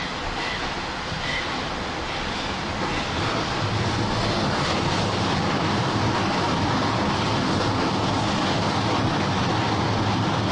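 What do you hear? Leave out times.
Moscow metro train in motion, heard from inside the passenger car: a steady rumble of wheels on rail and running gear.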